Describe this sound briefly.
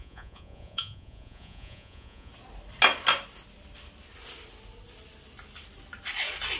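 Metal spoon stirring a tahini mixture in a small glass bowl, clinking and scraping against the glass in irregular sharp clinks.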